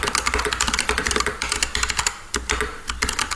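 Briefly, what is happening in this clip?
Continuous fast typing on a custom 65% keyboard with retooled, unlubed Outemu Sky switches, a brushed brass plate in a stacked acrylic case and XDA PBT keycaps.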